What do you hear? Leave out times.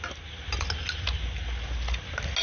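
Metal spoons and forks clicking and clinking against ceramic plates and bowls as people eat, in scattered light taps.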